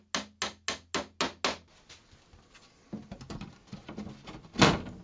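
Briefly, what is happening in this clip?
Hammer tapping small nails into a thin wooden strip.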